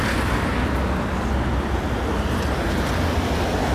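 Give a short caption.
City street traffic: cars driving past on a multi-lane road, a steady low rumble of engines and tyres.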